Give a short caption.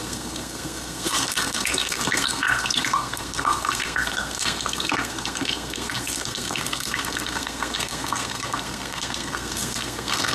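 Frozen potato smiles frying in a kadai of hot oil, crackling and sputtering.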